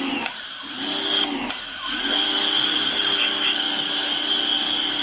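Electric pressure washer motor whining up to speed and running, with the hiss of foam spraying from its foam-bottle nozzle onto the radiator. The whine dips briefly about a half and one and a half seconds in, holds steady, then winds down near the end as the spraying stops.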